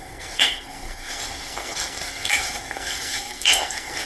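Eating mouth sounds: three sharp lip-smack clicks while chewing, about half a second in, about two and a half seconds in and near the end.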